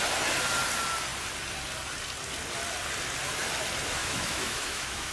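Fast river water rushing and churning through a sluice gate against the current, a steady wash of noise, with the low drone of a wooden cargo boat's engine beneath it.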